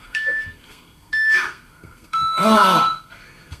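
Interval timer beeping as the exercise ends: two short, high beeps about a second apart, then a longer, lower beep. A man's groan of effort sounds over the long beep.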